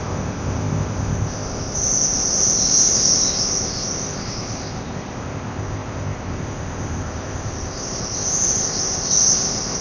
Anapa. - Morning symphony. Anapa Lazurnaya hotel.
Fourth-floor balcony. Sunny morning.
Tech.: Sony ECM-MS2 -> Tascam DR-680.
7 August 2013, 07:35